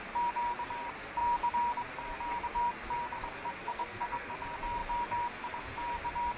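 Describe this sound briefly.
Morse code (CW) signal heard through a shortwave receiver on the 30-metre amateur band.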